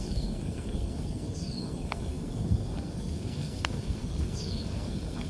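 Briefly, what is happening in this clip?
Wetland ambience.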